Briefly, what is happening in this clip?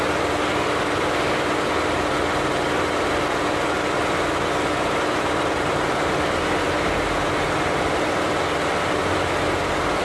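Richpeace 20-head flat embroidery machine running at 1200 RPM, its heads stitching together in a steady mechanical clatter over a constant hum.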